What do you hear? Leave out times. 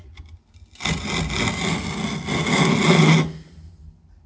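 Hand saw cutting across a wooden board with quick, even back-and-forth strokes.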